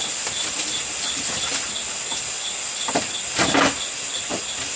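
Insects trilling steadily with a regular pulsing chirp, and a few short knocks about three to four seconds in, one much louder than the rest.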